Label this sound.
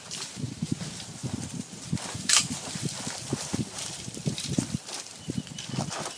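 footsteps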